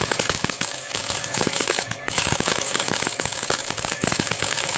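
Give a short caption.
Wire-feed welder arc crackling steadily while welding a joint in an exhaust pipe.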